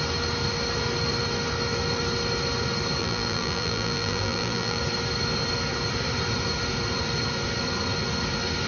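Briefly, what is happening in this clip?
Bee vacuum running steadily, its motor giving an even rushing noise with a constant whine, as the hose sucks bees off cut honeycomb.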